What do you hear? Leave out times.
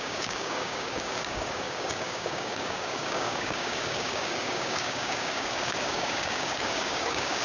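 Footsteps on a rocky, leaf-littered forest path, with irregular sharp clicks of twigs and stones underfoot, over a steady rush of running creek water that grows slightly louder.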